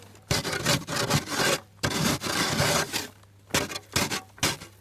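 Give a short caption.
A shovel chopping and scraping at ice in quick, irregular strokes.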